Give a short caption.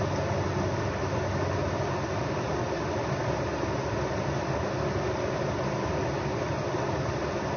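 Small creek waterfall rushing steadily, an even, unbroken water noise.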